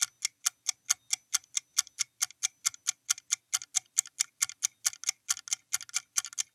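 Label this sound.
stopwatch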